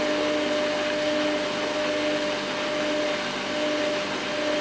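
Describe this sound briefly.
Samsung WF8804RPA front-loading washing machine running in its rinse and interim-spin stage: a steady motor hum with a constant pitch over a soft even hiss.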